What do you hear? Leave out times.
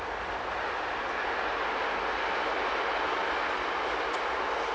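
A vehicle passing at a distance.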